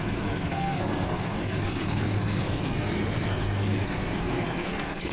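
An insect trilling steadily at a high pitch, with a low hum beneath that fades about three and a half seconds in.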